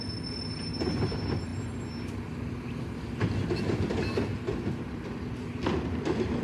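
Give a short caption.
Garbage truck running along the street.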